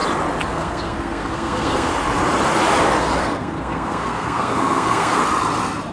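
Road traffic: cars passing on a highway, tyre and engine noise swelling twice, about two and a half and about five and a half seconds in, then dying away.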